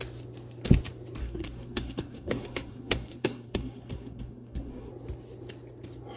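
Gloved hands pressing and smoothing a sanding disc down onto a glued sanding pad on a card backing: scattered light taps, rubs and rustles, with a sharper knock about a second in.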